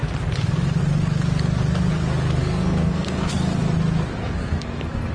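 A motor vehicle's engine running in street traffic: a steady low hum that eases off about four and a half seconds in.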